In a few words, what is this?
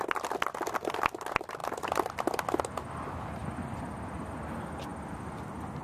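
applause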